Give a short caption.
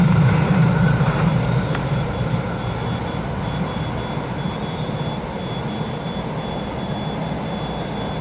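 Indonesian passenger train coaches rolling past close by on a curved track, with loud, steady wheel-on-rail running noise and a heavy rumble.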